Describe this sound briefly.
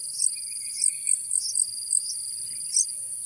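Insects chirping in a steady high-pitched chorus.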